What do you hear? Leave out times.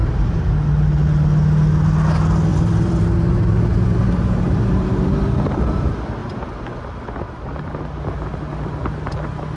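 1962 Chevrolet Corvette C1's fuel-injected V8 under way, heard from inside the cabin.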